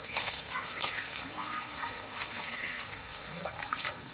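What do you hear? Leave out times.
Steady, high-pitched drone of insects, with a few sharp clinks of stainless-steel utensils.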